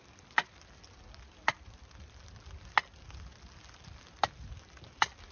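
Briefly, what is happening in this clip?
Small hatchet splitting kindling on a wooden chopping block.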